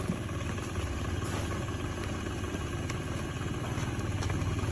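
A small engine idling steadily with an even low rumble, with a short knock right at the start.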